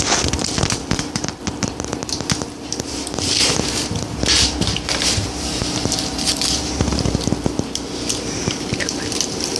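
Puppy caught in a mesh melon bag, scrabbling and wriggling on a tile floor: many quick clicks and scratches of claws on tile, with rustling scrapes of the netting.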